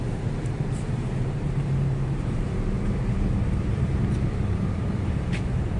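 Steady low city rumble with a steady low hum running through it and a few faint ticks.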